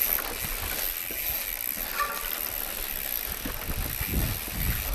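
Mountain bike riding down a rough, dry trail: the tyres rumble over grass, dirt and rock, and uneven thumps and rattles come from the bike as it hits bumps. There is a brief squeak about two seconds in.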